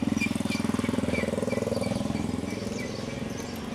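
A motor vehicle engine running with a fast, even pulse, easing off after about three seconds, with a run of short high chirps repeating about three times a second over it.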